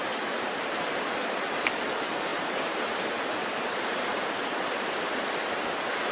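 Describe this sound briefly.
Steady rushing of water.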